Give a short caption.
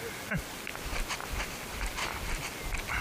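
Footsteps of runners stepping through a tyre obstacle and onto leaf-covered ground, heard as irregular thumps and clicks along with the jostling of a body-worn camera.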